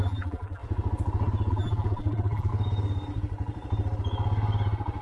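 Royal Enfield Himalayan's single-cylinder engine running as the motorcycle is ridden, a fast, even thumping beat that dips briefly about half a second in and again near four seconds.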